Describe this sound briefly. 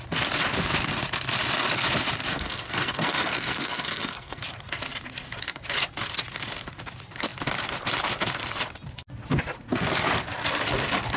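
Clear plastic bag and candy wrappers crinkling and rustling as boxes and packets of candy are packed into the bag by hand, with scattered light taps and knocks.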